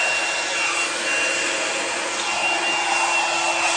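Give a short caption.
Small handheld blow dryer running steadily, a motor whine over rushing air, blowing wet acrylic paint across a canvas.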